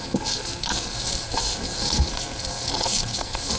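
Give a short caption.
Flexshaft drain-cleaning cable spinning inside a sink drain pipe: a steady hiss with irregular clicks and ticks as the cable rubs and knocks in the pipe.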